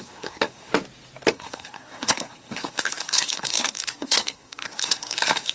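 Cardboard trading-card hobby boxes and foil card packs being handled and opened: irregular crinkling, short tearing sounds and light taps.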